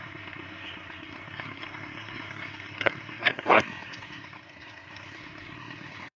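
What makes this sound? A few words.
tractor engine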